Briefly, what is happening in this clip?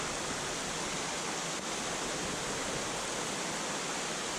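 Steady rush of flowing stream water.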